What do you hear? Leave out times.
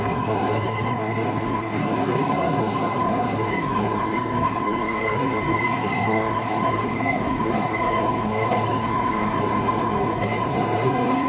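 International 3588 2+2 tractor's diesel engine working steadily under load while pulling a disc through corn stubble, heard from inside the cab.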